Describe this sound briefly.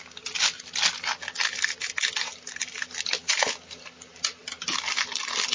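Plastic wrapping of a bag of freeze pops crinkling and rustling as it is handled and opened.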